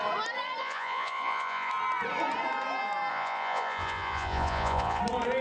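A crowd cheering and shouting, with several voices holding long high calls at the same time.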